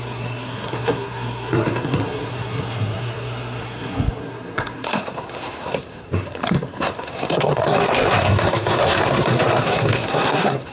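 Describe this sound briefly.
Restaurant kitchen work: dishes and utensils clinking.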